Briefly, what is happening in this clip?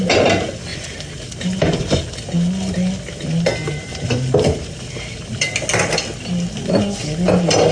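Eggs sizzling in a frying pan, a steady hiss, broken by several sharp clinks and knocks of cookware as a glass casserole dish is handled and set on the glass stovetop.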